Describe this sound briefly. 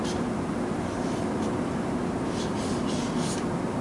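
A marker drawing on flip-chart paper in a series of short, scratchy strokes.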